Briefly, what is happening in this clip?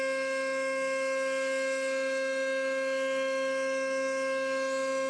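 Sentry 7V8 outdoor warning siren sounded as a noon whistle test.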